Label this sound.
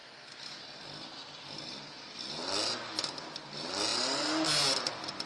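car engine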